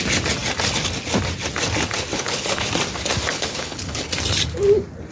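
Rustling and crackling in dry vegetation: a dense, irregular run of small crackles that dies down near the end.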